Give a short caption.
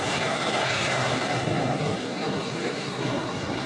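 Double-stack intermodal train led by GE ES44AC diesel locomotives rolling past on a curve.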